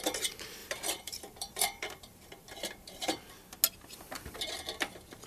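Wire fan-mounting clips and a cooling fan being fitted to the metal fins of a tower CPU cooler heatsink: many small, irregular metallic clicks and light scrapes.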